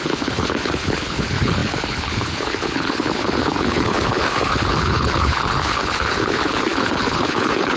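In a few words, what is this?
rain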